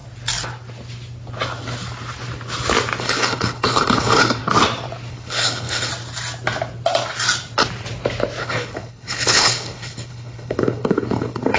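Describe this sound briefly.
Hands handling hard plastic slime containers and cases over a glass dish: a string of sharp clicks and clacks of plastic, with short rustling and scraping in between. A faint steady low hum runs underneath.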